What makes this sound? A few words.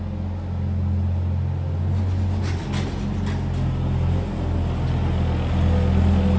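vehicle engine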